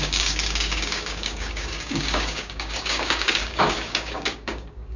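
Plastic accordion door panels clicking and crackling as they are handled and fitted together. The crackling eases off about four and a half seconds in.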